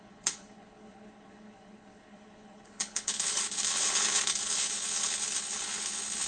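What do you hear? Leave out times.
Electric arc welding on steel.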